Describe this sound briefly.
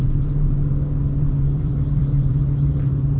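An engine running at a steady speed: a low, even hum that holds its pitch throughout.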